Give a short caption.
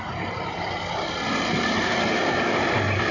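Diesel engine and hydraulics of a Hitachi wheeled excavator working, with a steady engine note and whine.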